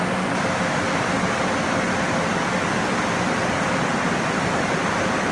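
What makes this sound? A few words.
truck wash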